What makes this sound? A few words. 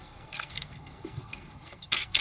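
camera shutter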